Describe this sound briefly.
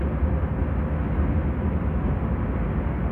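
Volvo 9700 Grand S coach heard from inside the cabin at highway speed: steady low engine and road rumble.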